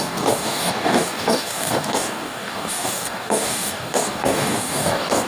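Pen on a smart-board screen drawing straight lines: a string of short, scratchy strokes and taps.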